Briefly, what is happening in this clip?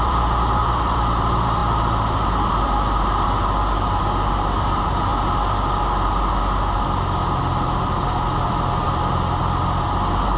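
Cessna 172's engine and propeller running steadily in the cockpit on final approach.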